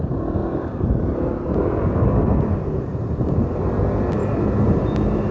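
City road traffic: vehicle engines and tyres running and passing on a busy street, with a steady low rumble. The sound drops out briefly near the end.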